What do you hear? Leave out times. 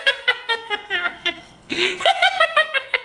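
A man laughing hard in two long bouts, each a quick run of 'ha' pulses, with a brief break between them.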